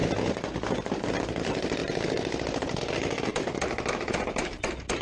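Rapid automatic gunfire, shots following each other many times a second, with a few louder single shots near the end.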